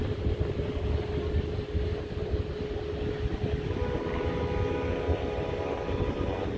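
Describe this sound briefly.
Aerobatic airplane's engine droning steadily during an air-show display.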